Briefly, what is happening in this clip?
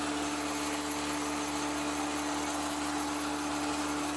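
1885 Ober copying lathe running, its chain-and-sprocket drive and cutter head turning with a steady mechanical hum.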